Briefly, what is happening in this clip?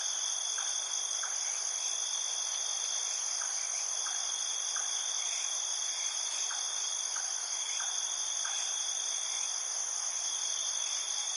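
A chorus of crickets trilling without a break in a high, ringing band, with faint short chirps repeating lower down.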